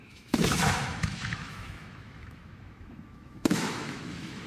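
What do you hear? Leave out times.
Aerial fireworks display: repeated shell bursts and crackling.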